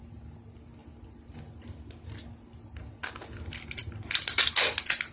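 Clear sticky tape being handled and then pulled off its roll in a few quick, loud rasping rips, mostly in the last two seconds, after a stretch of faint handling sounds.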